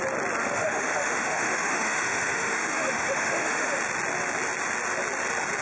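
Ground fountain fireworks spraying sparks with a steady hiss and no bangs, while a crowd of onlookers talks.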